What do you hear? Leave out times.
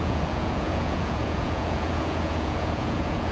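Steady low ship engine drone with rushing water and wind buffeting the microphone, unchanging throughout.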